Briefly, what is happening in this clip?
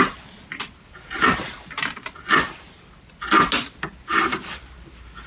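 Half-inch wood chisel paring a small wooden block by hand: a run of short scraping cuts, one after another.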